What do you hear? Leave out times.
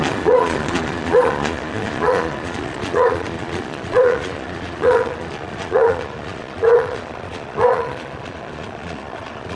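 Colas Rail Class 37 test train running on the rails, its sound fading.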